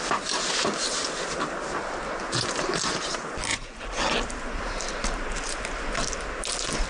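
A knife cutting a fresh pink salmon into steaks through the bone: irregular sharp knocks and crunchy cuts against the board.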